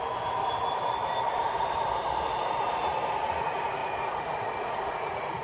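OO gauge model freight train running past: a steady rolling rumble of wagon wheels on the track, with a faint whine that drifts slowly in pitch.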